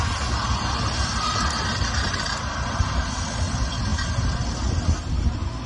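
Engine of an off-road trial buggy running under load as it crawls up a dirt bank, a steady low-pitched sound.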